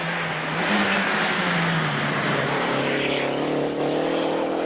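Rally car engine running hard as the car goes past at speed, loud from about a second in, its engine note falling in pitch as it goes by.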